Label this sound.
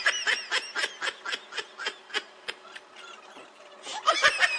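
laughter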